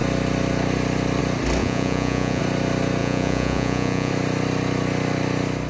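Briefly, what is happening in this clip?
Small engine powering a log trailer's hydraulic crane, running steadily under load as the crane works.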